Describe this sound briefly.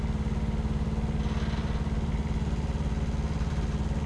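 Engine of a boom-mounted grapple-saw machine running steadily.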